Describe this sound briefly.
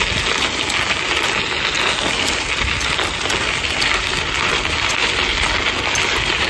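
Bicycle tyres rolling over a gravel road, a steady crackling hiss.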